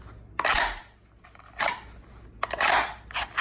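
Pistol being pushed into a rigid Kydex double-retention holster: a series of sharp plastic clicks and snaps, one about a second in, another near two seconds, and a quick cluster around three seconds as the gun seats and the retention locks.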